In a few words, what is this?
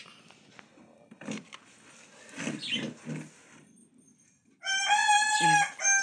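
chicken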